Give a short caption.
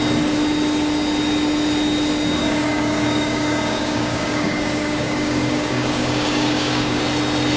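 Laguna CNC router running, its spindle holding one steady tone over a loud, even rush of air as the head travels over the vacuum table.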